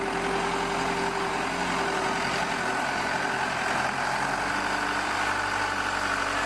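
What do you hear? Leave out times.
Skid-steer loader and dump truck engines running steadily on a job site where asphalt is being torn out and loaded. Past the two-thirds mark the sound cuts in and out several times.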